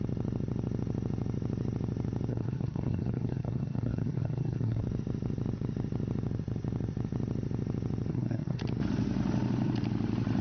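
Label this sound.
motorcycle engine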